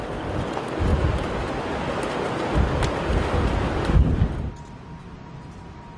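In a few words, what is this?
wind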